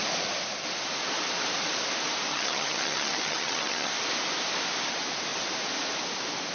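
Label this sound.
stream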